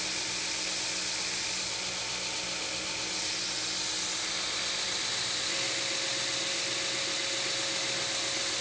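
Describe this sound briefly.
A 2x72 belt grinder with a ceramic belt runs steadily.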